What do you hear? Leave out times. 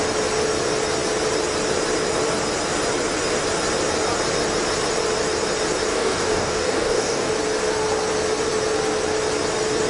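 TENZ TP-B-20L powder mixer running steadily with pink cosmetic powder churning in its trough: a continuous machine noise with a steady hum.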